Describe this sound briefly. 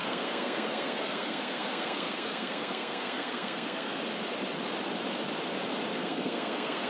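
Surf breaking on a sandy beach: a steady, unbroken wash of wave noise.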